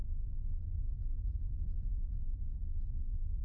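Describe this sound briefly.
Steady low rumble of a van's engine and road noise inside the cabin as it drives slowly, towing a travel trailer.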